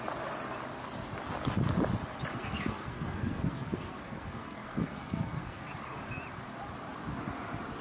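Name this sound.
insect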